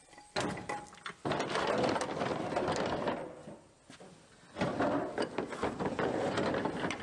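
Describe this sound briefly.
A Ford 4R70W automatic transmission dragged across a plastic pickup bed liner toward the tailgate and onto a wooden platform, in three long scraping pushes with knocks and clunks between them.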